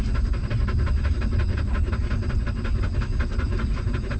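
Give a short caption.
Nursing mother dog panting rapidly and steadily while her newborn puppies suckle.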